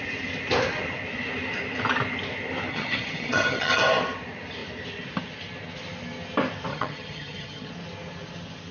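Kitchen clatter of cookware and utensils: a few scattered knocks and clinks, the loudest cluster about three and a half seconds in, with a thin steady high tone through the first half.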